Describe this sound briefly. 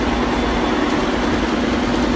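G-scale model steam locomotive running along garden track, its electric motor and gearbox giving a steady humming drone with a fast ripple. The drone grows louder as the train comes close.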